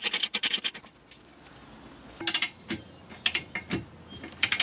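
Hand ratchet wrench clicking as bolts are turned: a fast run of clicks in the first second, then three short bursts of clicks about a second apart near the end.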